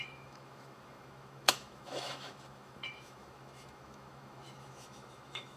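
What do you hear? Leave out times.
Handling noise from a ported two-stroke aluminium motorcycle cylinder being picked up and turned over on a workbench. It makes a few sharp clinks and knocks, some with a brief metallic ring.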